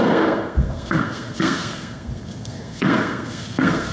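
Thrown tennis balls smacking into a wooden wall and a concrete floor: five sharp hits, the first and loudest echoing through the large room, the rest about a second in, half a second later, about three seconds in and just before the end.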